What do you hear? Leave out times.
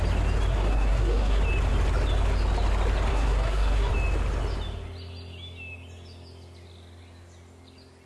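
Outdoor nature ambience.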